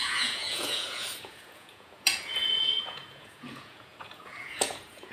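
Eating rice by hand from a plate: fingers squishing and mixing rice with fish curry, and soft chewing. Two sharp clinks against the plate come about two seconds in and again about four and a half seconds in; the first rings briefly.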